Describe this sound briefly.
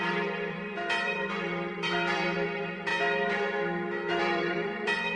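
Several church bells pealing together, a steady, unbroken stream of strikes with their tones ringing over one another.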